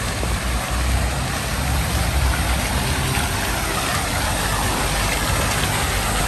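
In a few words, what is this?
city ambience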